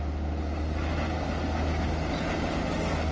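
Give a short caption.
Caterpillar 140M motor grader's diesel engine working under load, the low rumble swelling and easing as the machine moves earth with its blade.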